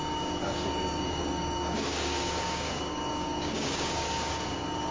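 Inside an R42 subway car running on the line: steady rumble of wheels on rail under a constant whine, with a hiss that swells and fades about every second and a half.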